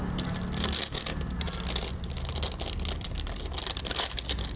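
Paper and plastic wrapping crinkling in rapid, irregular crackles as it is peeled off a new scooter gearbox oil seal, over a steady low hum.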